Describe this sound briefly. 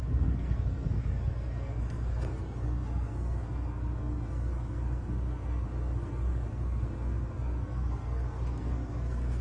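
A low, steady, pulsing rumble throughout.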